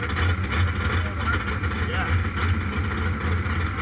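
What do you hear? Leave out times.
Motorcycle engine idling steadily with an even low hum and no revving.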